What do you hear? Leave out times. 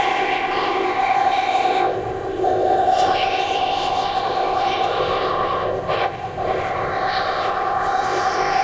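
Strasburg Rail Road #90's steam whistle, a 2-10-0 Decapod steam locomotive, blowing the grade-crossing signal: long, long, short, long.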